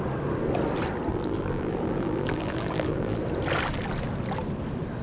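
Shallow seawater lapping and sloshing around a person wading, with a few brief faint clicks and splashes.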